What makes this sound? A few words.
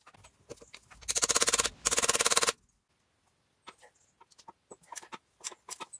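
impact wrench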